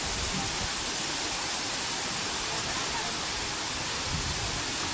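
Steady rush of river water, an even hiss with no rhythm or pitch.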